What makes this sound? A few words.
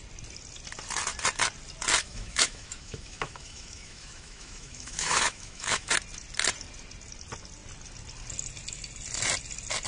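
vegetable cutting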